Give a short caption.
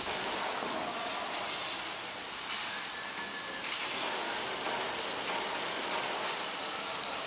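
Horizontal form-fill-seal (flow-wrap) packing machine running steadily, its conveyor and sealing mechanism making a continuous mechanical clatter.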